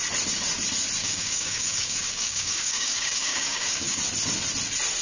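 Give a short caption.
A 240-grit sanding sponge rubbed by hand over a car's repaired steel rear wheel arch in fast back-and-forth strokes. It is scuffing the welds and ground-down spots matte so that epoxy primer will hold.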